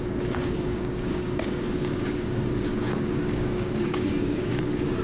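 Topps Chrome trading cards being handled and flipped through by hand: soft sliding of card against card with a few faint clicks, the clearest about one and a half seconds in, over a faint steady hum.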